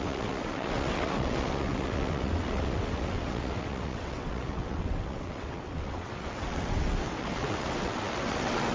和平里, Chenggong Township - In the wind Dibian
In the wind Dibian, Sound of the waves, Very hot weather
Zoom H2n MS+ XY